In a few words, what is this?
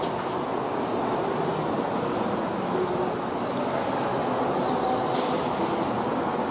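chirping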